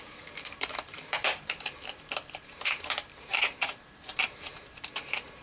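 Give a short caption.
Small plastic clicks, ticks and scrapes of a flip phone's plastic housing being unscrewed and pried apart with a small screwdriver.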